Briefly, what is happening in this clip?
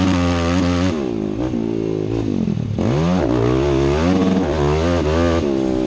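Yamaha motocross bike's engine revving hard through laps of a dirt track, its pitch climbing and falling over and over as the throttle is opened and rolled off, with a few brief drops in loudness. Heard close up from a helmet-mounted camera.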